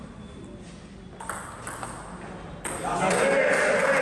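Table tennis ball striking bats and table: a handful of sharp, ringing clicks spaced roughly half a second apart in a large hall, with voices joining in about three seconds in.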